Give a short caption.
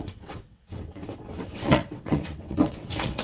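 The plastic back cover of an HP all-in-one desktop being handled and pressed into place by hand: a string of irregular clicks and knocks of plastic.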